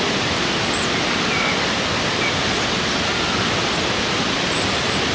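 Steady, even outdoor rushing hiss of a natural ambience bed, with a few faint, brief high bird chirps over it.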